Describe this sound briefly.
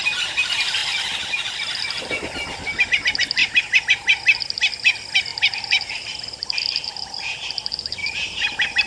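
Wild birds calling and chirping over a steady, high pulsing chorus.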